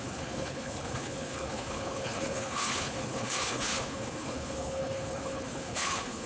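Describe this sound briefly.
Steam train running along the track.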